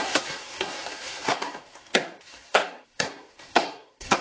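Plastic bubble-wrap packing being twisted by hand: crinkling at first, then about seven sharp, loud pops roughly every half second as the bubbles burst, loud enough to pass for gunshots.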